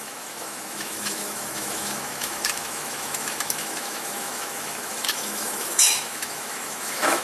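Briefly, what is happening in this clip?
Pistons and a steel piston ring compressor tool clinking and clattering as they are handled in a box.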